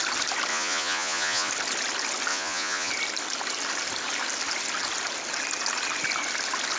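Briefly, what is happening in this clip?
A stream flowing steadily: a constant rush of running water with fine trickling and splashing detail.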